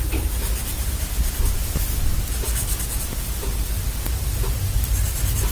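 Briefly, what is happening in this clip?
Close rubbing and scratching of a coloring medium worked back and forth over paper in continuous shading strokes, with a steady low hum underneath.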